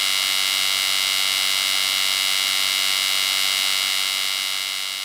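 Loud, steady electrical buzz with a hissing edge, fading out near the end.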